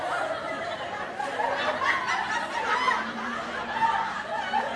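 Several people laughing, with voices overlapping.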